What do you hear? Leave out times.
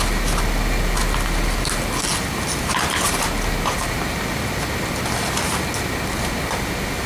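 Origami paper rustling and crinkling in the hands, with scattered small dry clicks and crackles as folded paper units of a modular kusudama are fitted together.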